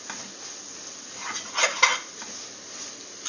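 Onion and tomato masala sizzling in an aluminium pressure cooker while a ladle stirs it, scraping and clinking against the pan a few times, loudest about one and a half seconds in.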